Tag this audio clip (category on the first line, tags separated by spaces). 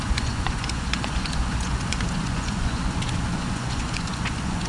Soundscapes > Nature
alice-holt-forest natural-soundscape nature raspberry-pi soundscape